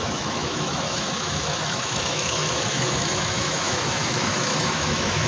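Water-feature cascades pouring down stone walls into a shallow basin: a steady rushing splash, growing slightly louder, with a steady motor hum underneath.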